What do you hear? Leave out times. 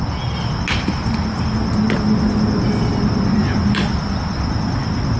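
Infield ground-ball practice.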